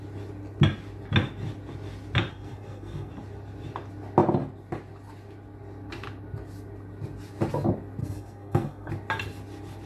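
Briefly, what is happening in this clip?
Irregular knocks, taps and rubbing of dough being handled, stacked and rolled out with a wooden rolling pin on a countertop, over a steady low hum.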